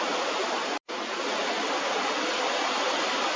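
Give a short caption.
Steady rushing noise of sea and wind heard from the deck of a ship under way.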